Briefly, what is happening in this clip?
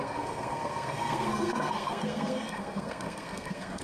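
Scuba regulator breathing underwater.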